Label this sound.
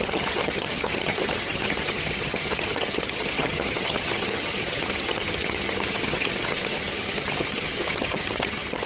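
rain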